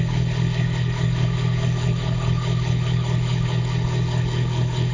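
Diamond-cut wheel lathe running, an alloy wheel spinning on it as the cutting tool skims the wheel's face: a steady low hum with fainter higher tones above it.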